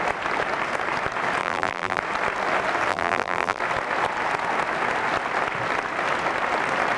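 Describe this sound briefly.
A large audience applauding steadily for the whole stretch, with some voices calling out over the clapping.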